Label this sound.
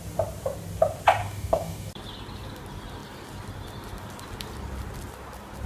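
chicken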